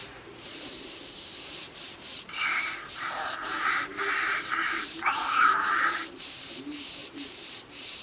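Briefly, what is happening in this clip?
Hands rubbing and stroking the hard plastic shell of a Hatchimal toy egg held right against the microphone: a rapid run of scraping strokes.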